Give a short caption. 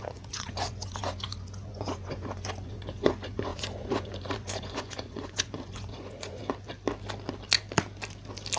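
A person chewing and crunching a meal of fried tilapia and rice close to the microphone, eating by hand: many irregular sharp crunches and clicks. A steady low hum runs underneath.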